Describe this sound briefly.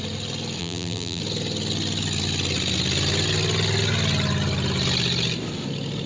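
Bren gun carrier's Ford V8 engine running as the tracked carrier drives through mud, getting louder as it comes close to the camera.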